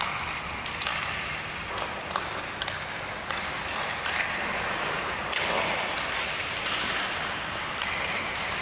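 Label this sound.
ice skates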